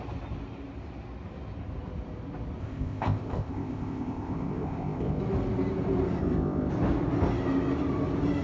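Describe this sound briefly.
Shinano Railway 115-series electric train arriving at a platform, its cars rolling past and slowing to a stop.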